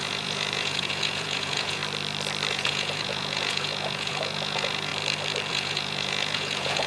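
Aquarium pump humming steadily, with faint scattered ticks of water bubbling over it.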